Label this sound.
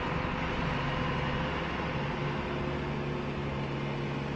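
tractor engine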